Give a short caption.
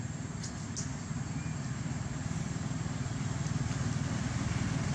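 A motor vehicle passing by.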